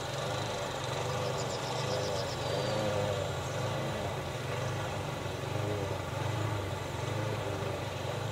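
A steady low hum like an engine idling at a distance, with wavering tones above it. A short, high, rapid trill comes about a second in.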